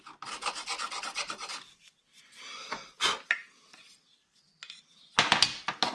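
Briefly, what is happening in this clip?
Hand-held carbide scraper rasping old sealant off a metal casing, in runs of quick back-and-forth strokes broken by short pauses.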